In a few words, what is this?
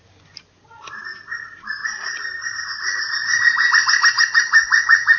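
firecracker, bird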